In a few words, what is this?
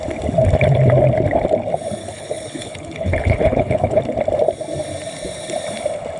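bubbles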